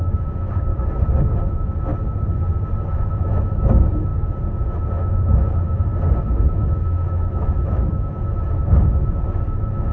matiatia warf, Auckland
ferry engine and waves crashing on boat.
New Zealand, 1 October, 00:26